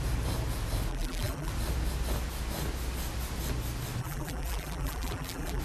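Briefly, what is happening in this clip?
Stainless steel massage plate (a Graston-style scraping tool) rubbing and scraping along bare skin of the shin in repeated strokes.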